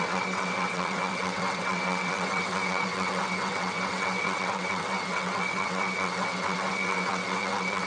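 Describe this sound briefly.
Electric stand mixer switched on and running steadily, its wire whisk beating butter and sugar in a glass bowl. Its motor whine rises as it spins up.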